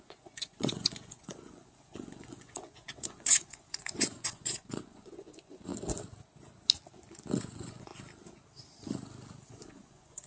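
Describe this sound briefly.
Don Sphynx kittens suckling at their mother: a fast run of small wet clicking and smacking sounds.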